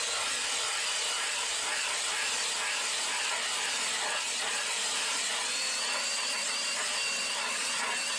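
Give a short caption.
Power drill spinning an ice auger through lake ice.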